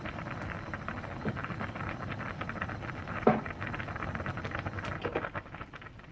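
Pot of soft tofu stew boiling hard on a gas stove, bubbling and popping in a dense steady crackle. A sharper knock comes about three and a half seconds in.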